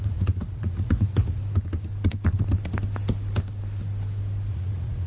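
Computer keyboard typing: a quick run of keystrokes that stops about three and a half seconds in, leaving a steady low hum.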